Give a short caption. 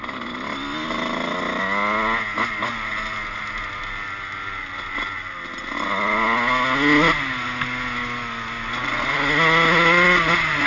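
Dirt bike engine revving up and easing off over and over as the bike is ridden along a trail, with a steady rush of noise underneath.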